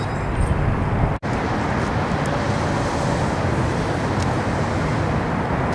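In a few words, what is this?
traffic noise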